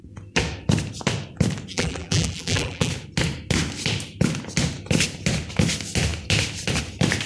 Footsteps - sneakers on concrete (running 2)
More running indoors :)
concrete, floor, footsteps, run, Running, sneakers, steps